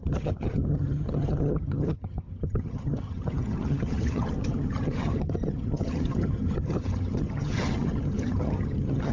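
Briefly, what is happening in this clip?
Boat motor running at a steady pitch under heavy wind noise on the microphone.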